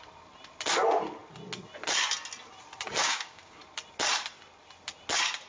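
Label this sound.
BB pistol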